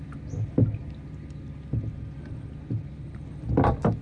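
Water sloshing and splashing as a netted crab trap is hauled up beside a small boat, with a few short splashes and knocks and a louder double splash near the end, over a steady low hum.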